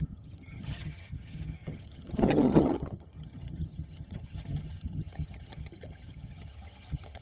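Small waves slapping and sloshing against the hull of an aluminum jon boat, mixed with handling noise from a baitcasting rod and reel. A louder burst of handling noise about two seconds in lasts around half a second.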